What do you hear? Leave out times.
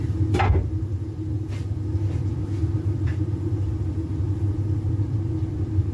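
A steady low mechanical hum.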